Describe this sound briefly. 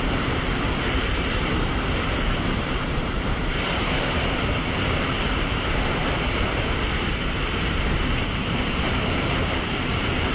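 Jet ski running steadily at speed: an even engine drone mixed with the rush of water churned into its wake.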